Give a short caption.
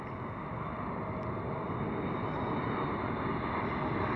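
Jet noise from a Boeing 747-8F's four GEnx turbofan engines as the freighter comes in low on approach.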